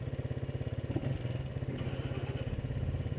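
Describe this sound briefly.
Honda CB125S single-cylinder four-stroke engine running steadily at idle, just after starting.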